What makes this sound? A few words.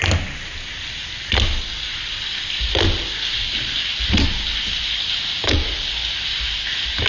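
slime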